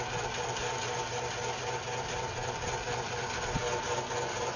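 A steady, low mechanical hum with a faint hiss behind it.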